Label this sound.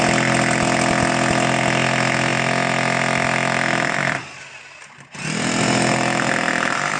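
demolition breaker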